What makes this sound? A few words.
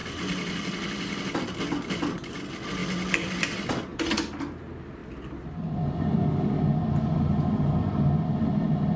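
sewing machine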